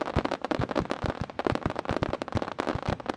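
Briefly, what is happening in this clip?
Fireworks barrage.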